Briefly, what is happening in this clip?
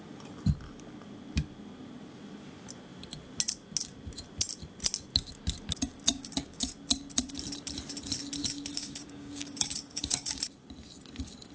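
A wire whisk beating soft cream cheese in a glass Pyrex measuring jug. Its wires click and scrape against the glass in quick strokes, in bouts with short pauses.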